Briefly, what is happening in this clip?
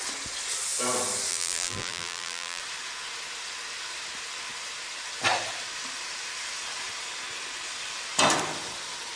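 Chopped carrot and onion sizzling in oil in a kazan on a hot plate as they are sautéed for a soup base, stirred with a metal fork that scrapes against the pot.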